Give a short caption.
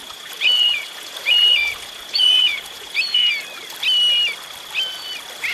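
Songbirds singing, repeating short high chirping phrases, over a faint steady hiss and a thin steady high whine.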